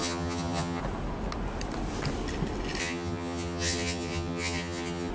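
Hands handling a Hot Wheels die-cast toy car and plastic blister packaging: scattered light clicks and clacks mixed with short crinkly rustles, with a few sharper clicks among them.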